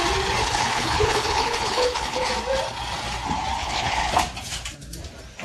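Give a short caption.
A remote-control toy bunny's small motor whirring in spells that start and stop.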